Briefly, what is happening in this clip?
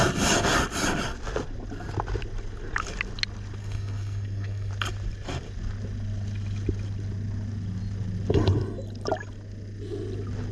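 Muffled underwater sound picked up by a submerged camera under a boat hull: gurgling, rushing bursts of water noise with scattered clicks and scrapes.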